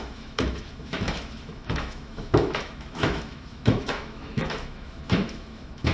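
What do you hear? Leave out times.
Footsteps climbing a wooden staircase.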